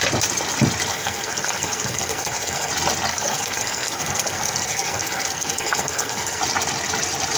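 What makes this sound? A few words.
simmering pan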